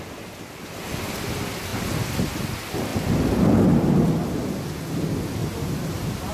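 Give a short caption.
Thunderstorm: heavy rain and strong wind hiss steadily.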